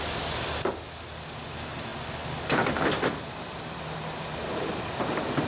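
Knocks and scrapes of gear being handled and slid around in a pickup truck bed: a sharp knock about half a second in, a cluster of thuds and scrapes around two and a half seconds in, and a few more knocks near the end, over a steady hiss.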